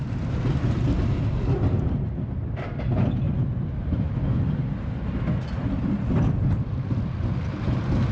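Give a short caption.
Reverchon spinning coaster car rolling along its steel track: a steady loud rumble of the wheels, with a few sharp clacks along the way.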